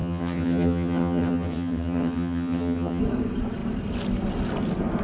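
Boat motor running with a steady low hum, with wind buffeting the microphone.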